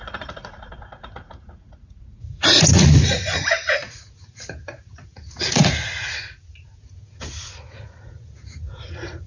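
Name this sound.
flywheel toy car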